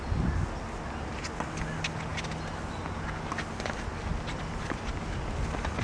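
Tennis ball being served and hit back and forth on an outdoor hard court: scattered sharp pops of ball on racket and court, the loudest about one and a half seconds in, over a low steady rumble.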